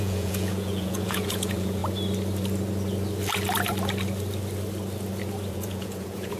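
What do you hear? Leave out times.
A faint steady low hum with a few light clicks.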